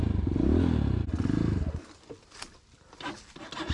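A 250cc dirt bike engine revving hard in surges under the throttle, its pitch rising and falling. About halfway through it drops off sharply to a much quieter low run, with a few sharp clicks and scrapes from brush against the bike, then revs up loudly again near the end.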